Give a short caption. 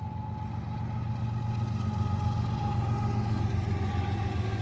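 Union Pacific diesel locomotives at the head of an intermodal freight train approaching and passing.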